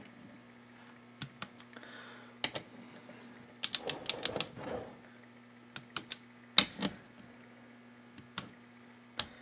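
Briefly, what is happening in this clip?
Torque wrench clicking as the 8 mm crankcase bolts of a Kawasaki KX125 two-stroke engine are tightened in turn: sharp single clicks at irregular intervals.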